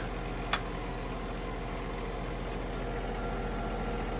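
Subcompact tractor engine idling steadily, with a short clatter right at the start and a single sharp click under a second in.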